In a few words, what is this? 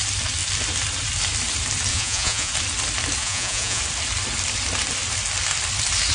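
frying meat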